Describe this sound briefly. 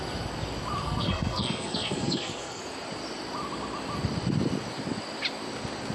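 Bulbuls calling.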